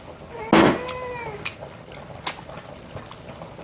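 A sharp glass clink from the soju bottle and shot glass, followed at once by a short meow that rises and falls for under a second. A lighter tap comes about halfway through.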